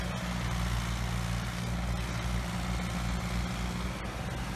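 Massey Ferguson tractor diesel engines running hard under load, hauling a heavily loaded trolley through wet mud: a loud, steady, low engine drone.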